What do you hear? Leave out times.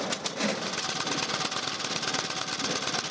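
Veteran pre-1915 motorcycle engines running.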